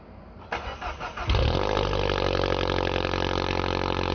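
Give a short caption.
2013 Mini Cooper S (R56) 1.6-litre turbocharged four-cylinder heard at the exhaust tips starting up. The starter cranks briefly.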